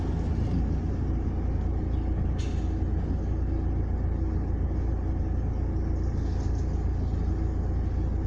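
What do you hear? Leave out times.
Car engine and road noise heard from inside the car while driving.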